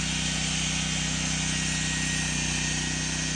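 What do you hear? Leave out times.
Norwood portable band sawmill at work.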